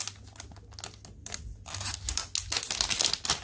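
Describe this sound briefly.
Clear plastic packaging crinkling and crackling in irregular bursts with short pauses, as it is cut and peeled free of a taped cardboard insert with a hobby knife.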